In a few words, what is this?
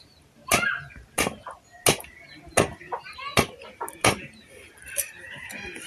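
cleaver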